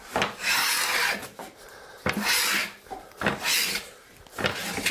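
Long hand plane (a jointer plane) taking about four strokes along a quarter-sawn oak board, each a shaving hiss with short pauses between, the first and longest lasting about a second. The strokes are taken in the middle of the board to flatten its face.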